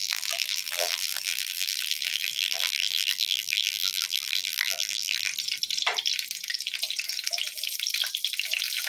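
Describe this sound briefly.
Hot oil sizzling in a steel kadhai as fried cauliflower florets are lifted out with a perforated slotted spoon: a steady hiss with a fine crackle, and scattered short pops and light scrapes.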